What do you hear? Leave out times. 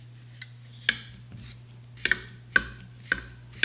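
Cleaning rod with a chamber mop being worked in and out of an AR-15's chamber, making scattered light clicks and knocks against the receiver at irregular intervals, over a steady low hum. The mop is wiping loosened fouling and solvent residue from the locking lugs.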